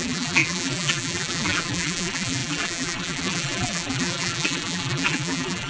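Wild hog pork stir-frying in a hot pan of sweet and sour sauce: a steady sizzle, with a utensil clinking and scraping against the pan a few times as the meat is stirred.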